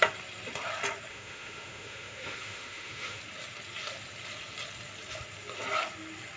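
Spiny gourd slices and grated coconut frying with a steady sizzle in a non-stick pan while a spatula stirs them, with a few short scrapes of the spatula against the pan.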